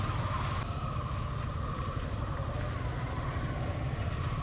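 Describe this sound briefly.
Motorcycle engine running at low speed in slow traffic, a steady low rumble with a thin wavering whine above it.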